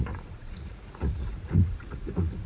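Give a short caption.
Small choppy waves slapping irregularly against a plastic sit-on-top kayak hull, with wind buffeting the microphone.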